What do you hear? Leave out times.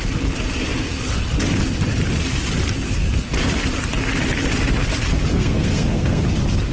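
Wind buffeting a POV camera's microphone on a fast downhill mountain-bike descent, over the rumble of tyres on a wet, rough trail. Frequent knocks and rattles come from the bike as it takes the bumps.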